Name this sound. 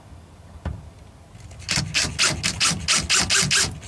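cordless drill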